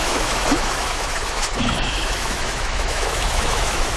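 Waves washing and splashing against jetty rocks: a steady rush of moving water with a low rumble beneath it.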